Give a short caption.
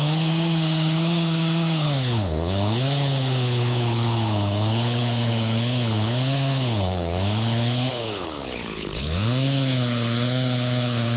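Two-stroke chainsaw cutting into a grevillea trunk at high revs, its pitch sagging and recovering several times as the chain loads up in the wood.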